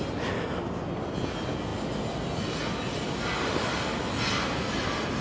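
Steady city street background noise: a low rumble of traffic, with no distinct events.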